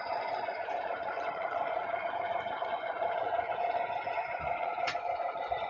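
O gauge model train running on the layout track: a steady drone from the model diesel locomotives, with one sharp click about four and a half seconds in.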